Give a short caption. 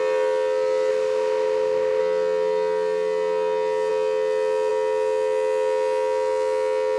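Three-phase Federal Signal Thunderbolt dual-tone tornado siren sounding a steady tone at full speed, a loud held chord of two close pitches. Its loudness swells and fades slightly as the rotating horn turns toward and away.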